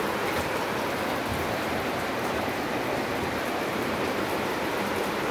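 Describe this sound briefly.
Steady, even hiss with faint scattered ticks, unchanging in level.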